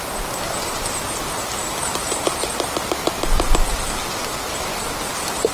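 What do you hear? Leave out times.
Outdoor ambience with a steady hiss and faint high bird chirps. Scattered sharp clicks and knocks run through it.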